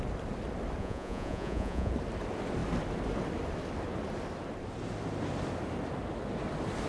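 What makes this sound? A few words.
wind and waves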